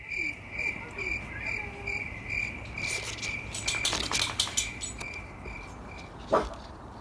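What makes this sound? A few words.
cricket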